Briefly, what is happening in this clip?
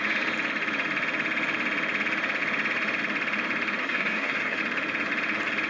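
Super 8 movie projector running.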